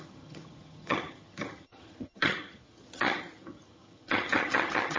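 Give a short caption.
Kitchen knife chopping a red onion on a chopping board.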